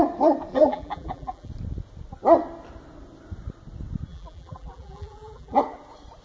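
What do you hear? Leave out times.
Chickens clucking and squawking.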